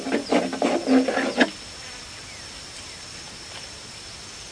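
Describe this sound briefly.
Hands handling a clear plastic container, bamboo sticks and rubber bands: bursts of small clicks, taps and rustles.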